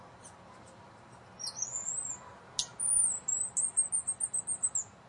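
High-pitched woodpecker calls: a short rising squeal about one and a half seconds in, then a sharp click and a quick run of about a dozen high squeaky notes.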